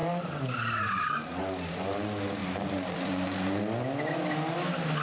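Small Fiat Seicento rally car engine revving up and down repeatedly as it is thrown around cones, with tyre squeal twice, about a second in and again near the end.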